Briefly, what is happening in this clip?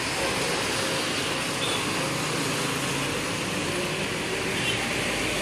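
Heavy diesel trucks passing close by one after another, with tyre noise and engine rumble.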